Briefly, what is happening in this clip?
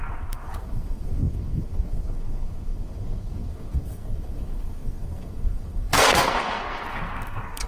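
FN 509 9mm semi-automatic pistol firing 115-grain full-metal-jacket rounds in slow, deliberate single shots.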